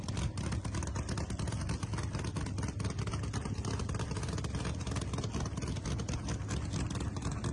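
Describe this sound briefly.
Big-block V8 Pro Nitrous drag-race engines running loud and lumpy at the starting line.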